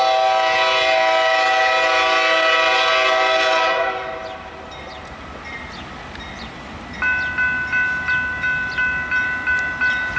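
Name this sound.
train horn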